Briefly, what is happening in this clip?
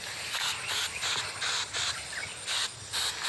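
Insects chirring steadily in a rice field, with a few short chirps.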